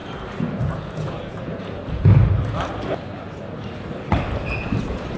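Table tennis ball being hit back and forth in a rally: a string of sharp, irregularly spaced clicks of the ball on the rubber bats and the table, the loudest about two seconds in, in a large hall.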